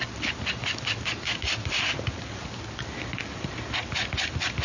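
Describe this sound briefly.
Metal palette knife mixing acrylic paint on a plastic palette: faint, quick scraping and smearing strokes in runs, with short pauses between them.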